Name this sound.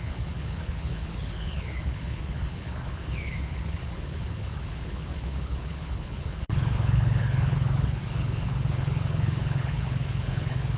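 insects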